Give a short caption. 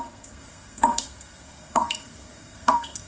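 Dripping tap.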